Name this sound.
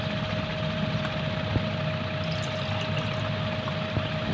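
machine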